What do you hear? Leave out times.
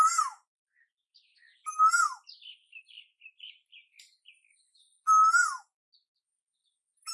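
Asian koel calling.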